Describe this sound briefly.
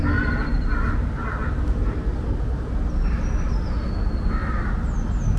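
Crows cawing in runs of several short harsh calls, with a few high, quick falling whistles from another bird, over a steady low background rumble.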